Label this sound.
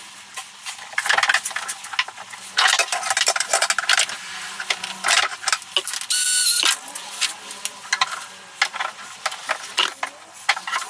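PEX expansion tool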